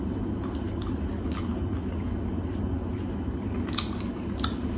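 Chewing on a piece of processed packaged meat snack, with a few soft mouth clicks, the clearest about four seconds in, over a steady low hum.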